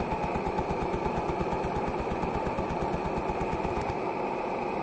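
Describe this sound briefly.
Homemade free-piston hot air (Stirling) engine running.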